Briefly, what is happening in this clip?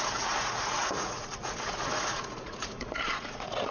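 Freezer frost being bitten and chewed: a dense run of sharp, squeaky crunches as the packed frost breaks between the teeth.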